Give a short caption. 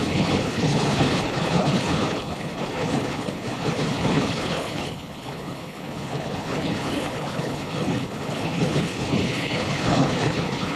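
Long container freight train passing close at speed.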